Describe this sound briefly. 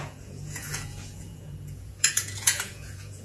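A spoon clinking against the blender jar in several short knocks, some in quick pairs, as spoonfuls of powdered milk are added to the mixture.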